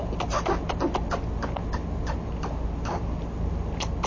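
Kissing noises: a run of quick, sharp lip smacks made with puckered lips close to the microphone. They come fast for the first couple of seconds, then more sparsely, with two more near the end.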